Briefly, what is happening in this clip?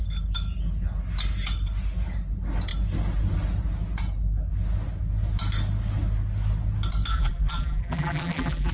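Kitchen handling sounds: scattered light clicks and taps of food and utensils against a metal baking tray, over a low steady hum.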